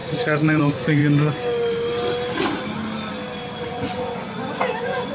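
JCB backhoe loader's diesel engine running with a steady hum as the machine works the earth. A person's voice is heard briefly near the start.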